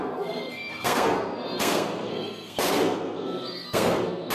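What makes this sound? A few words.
balloon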